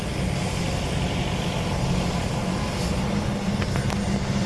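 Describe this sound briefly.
Ambulance helicopter running on the ground at idle, a steady low drone of its turbine engine and turning rotor that holds even throughout.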